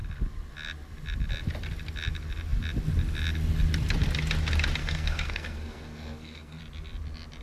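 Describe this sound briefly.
Chairlift cable and chair grip running over a lift tower's sheave wheels.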